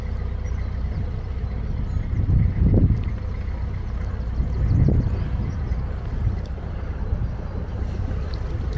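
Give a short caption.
A narrowboat's inboard diesel engine running steadily at cruising pace, a low even hum.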